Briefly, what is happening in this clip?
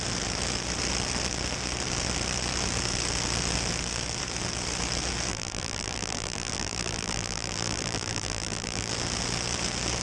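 Dirt-track racing kart's engine running at speed, its pitch holding fairly steady, heard from an onboard camera with a constant rush of wind and track noise over it.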